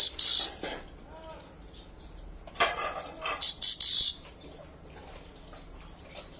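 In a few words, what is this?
goldfinch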